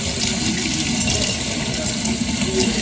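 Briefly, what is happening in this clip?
Kitchen faucet running, its stream splashing over a blanched beef bone held under it above a stainless steel sink.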